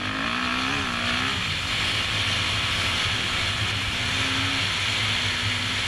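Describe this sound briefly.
2008 Yamaha YZ450F's four-stroke single-cylinder engine heard from on board, its pitch climbing and dropping again and again as the rider works the throttle along the trail.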